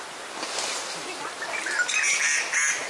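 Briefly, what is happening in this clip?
A bird calling.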